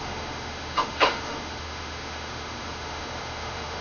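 Steady low hiss of a quiet room on a webcam microphone, with two quick small clicks close together about a second in.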